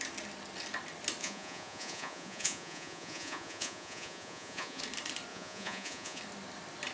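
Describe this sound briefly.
Lock pick raking and probing the pins inside a Keso 2000 cylinder, giving faint, irregular small metallic clicks and scratches.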